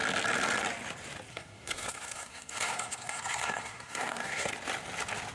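Snow shovels scraping and crunching through crusty old snow and ice on pavement, in a series of uneven scrapes.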